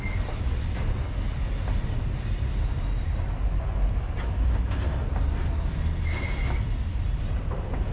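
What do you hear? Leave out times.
Freight train wagons rolling past: a steady heavy rumble of steel wheels on the rails, with short high wheel squeals now and then.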